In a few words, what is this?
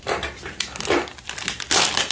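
plastic bag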